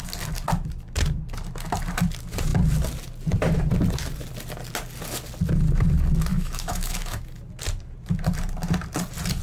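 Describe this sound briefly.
Plastic shrink-wrap being torn and crumpled off trading-card boxes, with irregular crinkling and dull knocks as the boxes are handled on a table.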